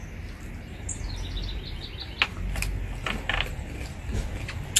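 Eating noises, a few sharp clicks and smacks from chewing and utensils, over a low background hum. About a second in, a bird gives a quick run of high chirps that step down in pitch.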